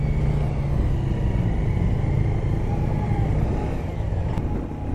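Motorcycle engine running on the road, heard from the rider's own bike, with loud wind and road noise.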